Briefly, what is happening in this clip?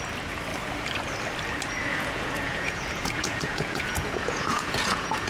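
Wet, sticky handling of a raw whole chicken as hands turn it and rub marinade into its skin.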